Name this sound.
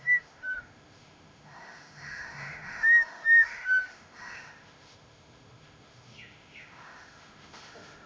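whistle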